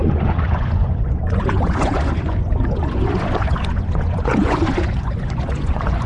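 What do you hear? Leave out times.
Double-bladed kayak paddle strokes.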